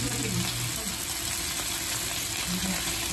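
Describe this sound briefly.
Meat sizzling steadily on a hot tabletop grill pan.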